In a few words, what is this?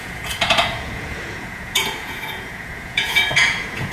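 wrench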